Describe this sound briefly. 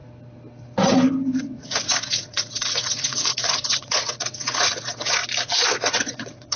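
Plastic shrink-wrap and cellophane being torn and crinkled off a hockey card box and the card packs inside, in irregular bursts.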